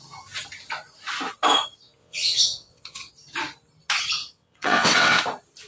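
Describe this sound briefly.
Torque wrench and socket on the cylinder head bolts of a Mitsubishi L300 diesel engine as the bolts are tightened to torque. The sound is a scatter of short, sharp metallic clicks and clinks with brief gaps between them.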